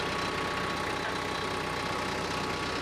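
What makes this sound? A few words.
tractor engine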